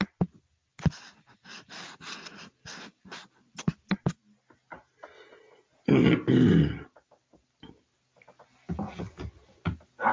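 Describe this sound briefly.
Handling noise close to the microphone: irregular clicks, taps and rustles.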